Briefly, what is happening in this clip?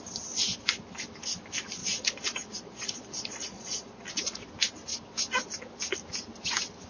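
Six-day-old Entlebucher Mountain Dog puppies nursing.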